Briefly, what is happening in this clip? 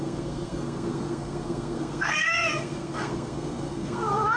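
Domestic cat meowing repeatedly.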